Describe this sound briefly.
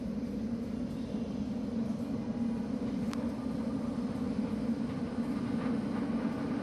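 A New York City Subway F train of R160 cars pulls into an elevated station. The rumble of its wheels on the rails grows steadily louder as it approaches.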